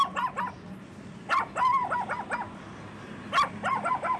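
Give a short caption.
A small puppy barking in three quick bursts of high-pitched yaps, several yaps to each burst, over a steady low background hum.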